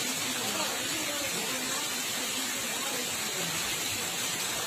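Steady hiss of moving floodwater, with faint voices murmuring underneath.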